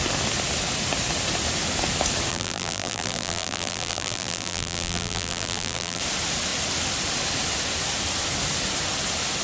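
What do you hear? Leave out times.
Heavy rain pouring steadily in a thunderstorm.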